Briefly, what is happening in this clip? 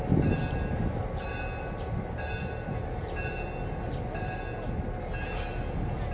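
Electric locomotive moving slowly around a roundhouse.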